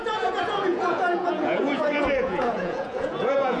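Several people talking over one another in loose chatter.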